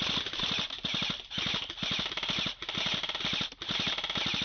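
Airsoft gun firing loudly on full auto, a rapid even clatter of shots in several bursts of about a second each with short breaks between, a high whine running through each burst.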